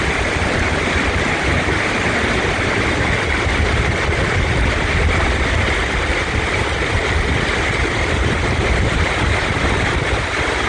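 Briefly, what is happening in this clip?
Shallow river running over rocks and small rapids: a steady rush of flowing water.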